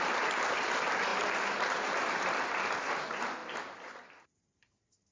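Applause, fading and then cutting off about four seconds in, followed by a few faint clicks.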